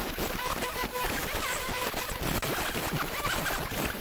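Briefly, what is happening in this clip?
A 50 W JPT fiber laser marker ablating a fired clay shard over repeated fast passes.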